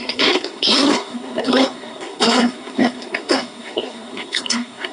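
Mouth chewing a crisp puffed snack cracker: a string of about seven separate crunches, one or two a second.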